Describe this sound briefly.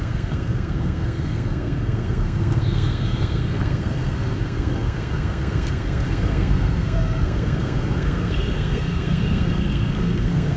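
Steady rumble of busy street traffic, mostly motorbikes passing close by.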